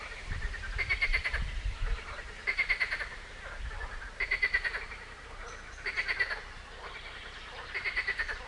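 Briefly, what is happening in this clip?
Frogs croaking in a pond.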